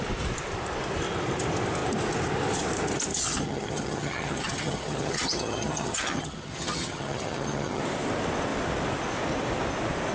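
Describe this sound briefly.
Wind rumbling on the microphone, with a few short sharp clicks.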